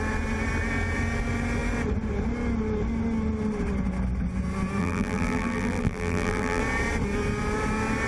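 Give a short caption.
TM 125cc two-stroke kart engine at racing speed, heard onboard: its high buzzing note climbs steadily as the kart accelerates along the straights and drops several times as it slows for the corners.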